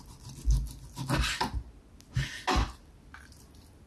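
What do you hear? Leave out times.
Sharp kitchen knife slicing raw beef thinly on a wooden cutting board: quiet, irregular cutting and scraping strokes.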